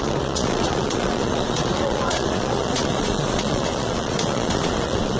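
Mini hot glue gun in use, laying glue on paper: faint, irregular small clicks and ticks from the gun and its trigger, over a steady low hiss.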